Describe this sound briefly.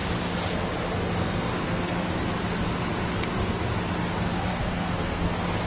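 Steady noisy roar with a low hum from a CNC profile cutting machine starting a cut in steel plate.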